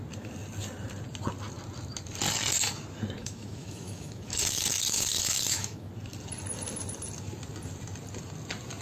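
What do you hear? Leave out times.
Small plastic toy car pushed and rolled by hand on a hard floor: wheels rolling with scattered clicks and rattles.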